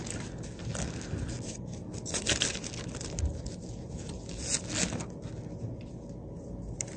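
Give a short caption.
Thin Bible pages rustling as they are leafed through to find a passage, with several short bursts of page-turning.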